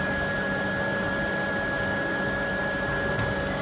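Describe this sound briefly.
Kyocera 5551ci copier's touch panel giving a short beep with each key press as a word is typed on its on-screen keyboard.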